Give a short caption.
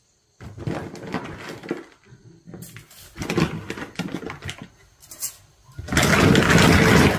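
Chore handling sounds: scattered knocks, clatter and rustling.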